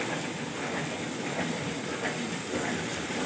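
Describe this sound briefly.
Paper plate lamination machine running: a steady, dense mechanical rattle and clatter.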